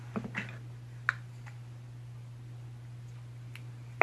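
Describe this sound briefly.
Light clicks and taps of small objects being handled.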